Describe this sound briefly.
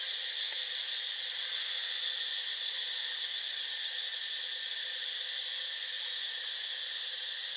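Steady chorus of forest insects.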